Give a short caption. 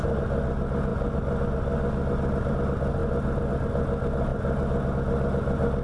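Seven-cylinder Wright R-975 Whirlwind radial engine of a North American Yale running at low power on the ground, heard from the cockpit.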